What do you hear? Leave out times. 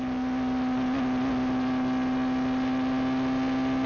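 Open-wheel racing car engines heard onboard.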